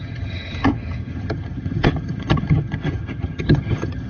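Plastic interior trim panel in a car being handled and pried at: two sharp clicks about a second apart, with lighter taps and rattles around them.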